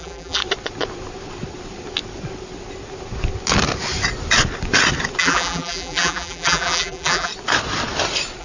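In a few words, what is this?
stones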